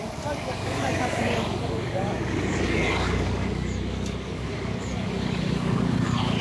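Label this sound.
vehicle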